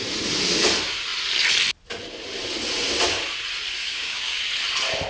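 Die-cast 1/64 scale cars rolling fast down an orange plastic Hot Wheels track: a hissing rumble that swells and fades, cut off abruptly for a moment about one and a half seconds in.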